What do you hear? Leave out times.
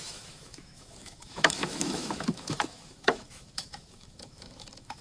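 Irregular knocks, taps and rustles of a caught giant snakehead, fishing line and mesh landing net being handled in a wooden boat.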